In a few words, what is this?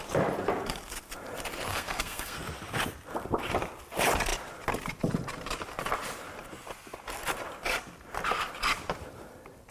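abrasive paper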